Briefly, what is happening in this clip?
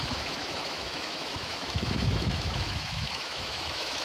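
Mountain stream running over rocks, a steady rush of water.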